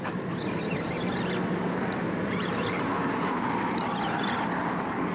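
A road vehicle passing on the bridge, its tyre and engine noise swelling to a peak about halfway through and then fading.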